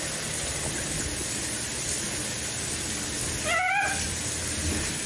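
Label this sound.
parrot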